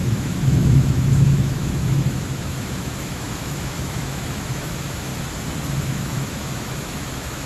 Soundscapes > Nature
STORM-Samsung Galaxy Smartphone, CU Thunderstorm, Rain, Looped Nicholas Judy TDC
Looped rain and thunder track.